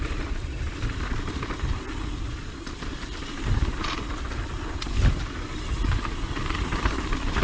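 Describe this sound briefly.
Propain Tyee mountain bike ridden over a dirt singletrack: steady noise of tyres on dirt and wind on the camera's microphone, with the bike rattling and several sharp knocks as it goes over bumps.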